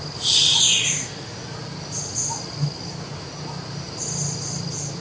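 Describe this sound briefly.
Insects trilling steadily at a high pitch over a low steady hum, with scattered short high chirps.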